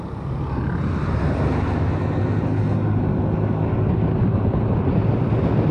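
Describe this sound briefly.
Kymco SZ150 motorcycle's engine running as it rides in traffic, with wind and road noise on the handlebar-mounted microphone.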